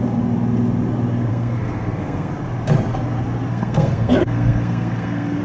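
A steady low mechanical hum, like a motor or engine running, whose pitch shifts slightly about four and a half seconds in, with a few short knocks between about two and a half and four seconds in.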